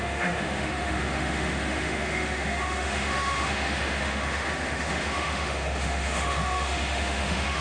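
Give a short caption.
Diesel excavator engines running steadily.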